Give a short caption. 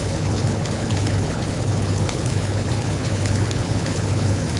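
Seafood paella cooking in its pan on the stove: a steady sizzle with scattered small crackles, over a low steady hum.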